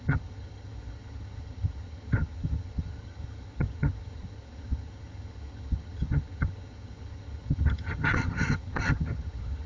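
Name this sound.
thumps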